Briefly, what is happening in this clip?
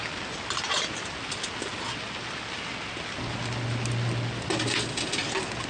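Steady rain falling on a tent tarp, with scattered clinks and knocks of metal camp cookware as water is poured into a metal pot and the pot is set on a small wood stove.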